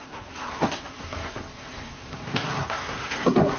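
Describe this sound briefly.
High-heeled shoes stepping on a wooden floor in a few irregular knocks, the last three louder, with the soft rustle of a satin dress in between.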